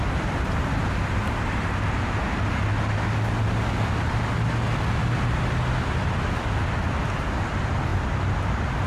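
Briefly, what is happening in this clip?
Steady rumble of road traffic with a low engine hum underneath.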